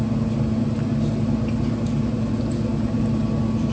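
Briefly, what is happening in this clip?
Steady low mechanical hum with an even rumble underneath, unchanging throughout.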